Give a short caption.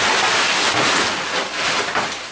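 Dry palm-leaf thatch and a wooden pole roof frame being worked.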